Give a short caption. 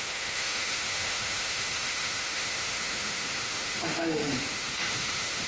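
Ground onion, garlic and curry-leaf paste sizzling steadily in hot oil in an aluminium pressure cooker, stirred with a steel ladle.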